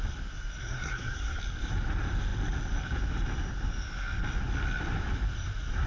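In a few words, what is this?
model aircraft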